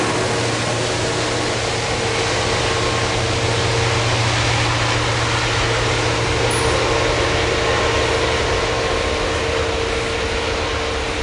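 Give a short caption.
Diesel locomotives of a heavy freight train (a Siemens ER 20 and a MaK G2000) running away into the distance: a steady engine drone with several held tones over a broad rushing noise.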